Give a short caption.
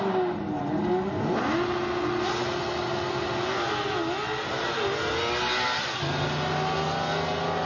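Race car engines running and revving, their pitch repeatedly dipping and rising.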